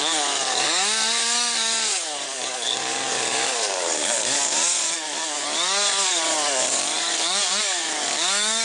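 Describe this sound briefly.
Large two-stroke chainsaw with a long bar carving into a log, its engine revving up and easing off again and again.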